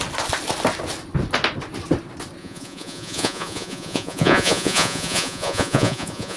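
Plastic packaging rustling and crinkling as it is pulled off a portable EV charger's control unit, with scattered small clicks and knocks, the sharpest about four and a half seconds in.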